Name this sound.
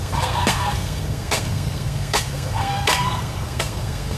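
bamboo chopping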